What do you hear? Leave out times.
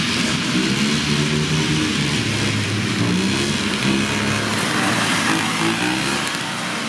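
Old snowmobile engine running under throttle, its pitch rising and falling as it revs, over a steady hiss.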